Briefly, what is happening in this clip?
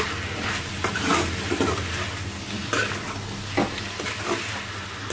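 A spoon stirring chicken in a tomato masala in a kadai, scraping and clinking against the pan over a steady sizzle.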